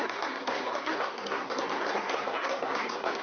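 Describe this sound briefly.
Audience applauding.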